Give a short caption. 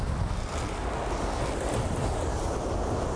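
Wind buffeting the microphone over the steady wash of breaking surf, with a few faint clicks.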